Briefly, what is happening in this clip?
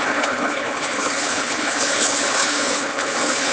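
Raw burger patty of ground beef and Italian sausage sizzling on a hot Blackstone flat-top griddle.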